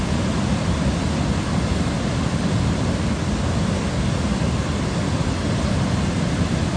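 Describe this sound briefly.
River water rushing over a low stepped weir and through rapids, a steady, full rushing that does not let up.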